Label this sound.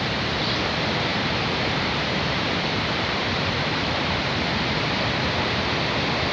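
hiss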